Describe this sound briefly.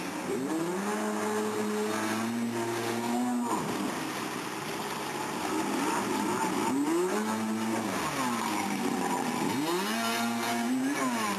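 Jet dinghy's two-stroke 750 jet ski engine running hard, its revs rising and falling over and over as the throttle is worked through tight turns, over the hiss of the jet wash.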